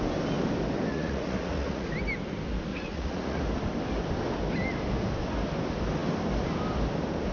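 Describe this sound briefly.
Ocean surf breaking and washing up a sandy beach, rising and falling with each wave, with wind buffeting the microphone.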